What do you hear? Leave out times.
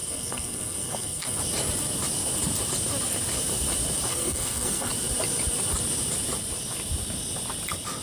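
Steady high-pitched chorus of insects, with scattered sharp clicks and smacks from close by as someone eats with their hands: fingers working rice on a banana leaf and chewing a chicken drumstick.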